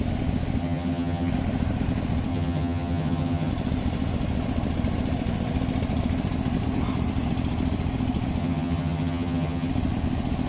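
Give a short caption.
A steady low mechanical drone with a constant hum, like an engine running at an unchanging speed; its level does not change.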